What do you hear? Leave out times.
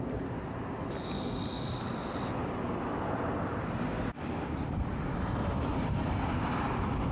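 Steady outdoor background noise with a low rumble like road traffic.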